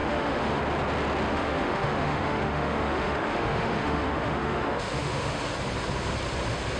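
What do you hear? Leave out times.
Loud steady rushing noise of a lake steamship under way, heard from on board, with a low steady hum underneath.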